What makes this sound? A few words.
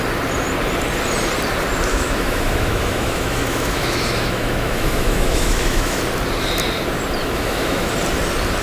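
outdoor ambience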